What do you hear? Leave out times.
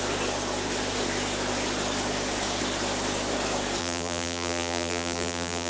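Aquarium filtration running: a steady rush of moving water with an even low pump hum beneath it.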